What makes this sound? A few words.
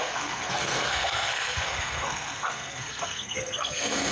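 partridge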